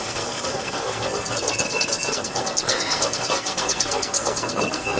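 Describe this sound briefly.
Dog panting and whining softly.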